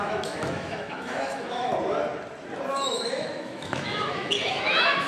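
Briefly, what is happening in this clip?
A basketball bouncing a few separate times on a hardwood gym floor, heard under the voices of players and spectators in a large, echoing gymnasium.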